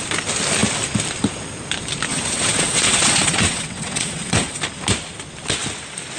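Dry sticks and brush crackling and snapping as branches are broken off and pulled out of the undergrowth by hand. Several sharp cracks come one after another a little past the middle.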